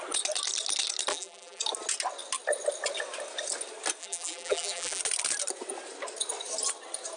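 Backgammon play: checkers and dice clicking and clacking on the board, with a dense burst of rattling clicks about four and a half seconds in as dice are shaken in a cup and thrown onto the board.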